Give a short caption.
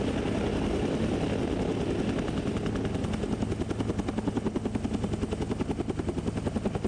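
A Bell Huey-type utility helicopter with a two-bladed main rotor lifts off and climbs overhead, loud with a steady rhythmic rotor beat and engine whine.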